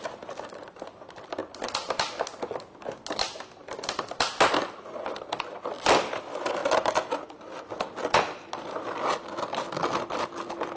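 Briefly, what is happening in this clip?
Stiff clear plastic blister tray being opened and handled.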